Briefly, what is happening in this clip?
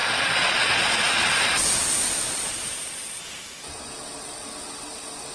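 Compressed air hissing out of an air-ride storage tank through the valve on its brass fitting, held open with a screwdriver to bleed down the full tank.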